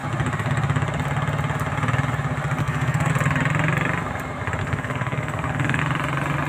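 An engine running steadily with a low, rhythmic note, and a higher engine sound that rises and fades twice.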